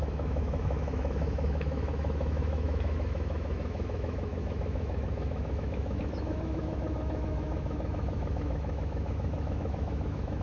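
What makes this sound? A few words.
boat engine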